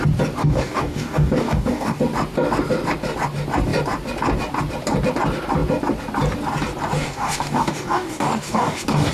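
Screwdriver turning the screw of a Samsung washing machine's drum clamp to loosen the door-seal cuff: a run of small irregular clicks and scrapes, about one or two a second.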